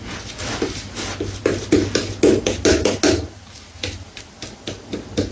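Black Anvil 'Nadrageel' shaving brush working lather: a quick run of about a dozen short, faint swishing strokes, thickest in the first half, then it goes quiet.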